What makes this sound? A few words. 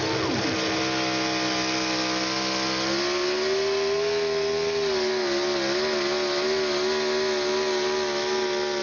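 truck engine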